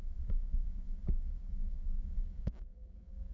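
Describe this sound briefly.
Knocks and a low rumble from a GoPro being handled as it goes into the water.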